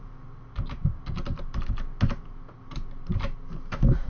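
Typing on a computer keyboard: a run of short, irregularly spaced keystrokes.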